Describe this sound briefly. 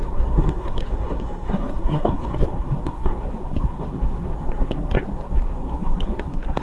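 Close-miked biting and chewing of a taro-flavoured ice cream bar.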